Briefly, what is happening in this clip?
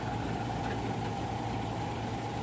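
Kartar 4000 combine harvester running steadily while its unloading auger empties paddy from the grain tank into a tractor trolley.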